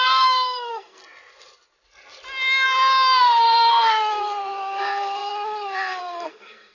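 Cat yowling at a dog in a standoff: a short yowl, then a long drawn-out yowl of about four seconds that slowly falls in pitch, and a brief faint call near the end. A defensive warning yowl.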